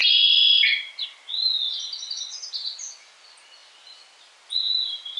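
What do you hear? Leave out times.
Several songbirds singing in woodland, overlapping chirps and warbled phrases.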